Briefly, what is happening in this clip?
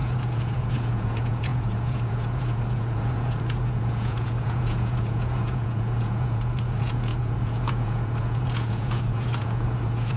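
Folded paper units of an origami ninja star crinkling and crackling as fingers push and tuck flaps into one another, with scattered light clicks throughout, over a steady low hum.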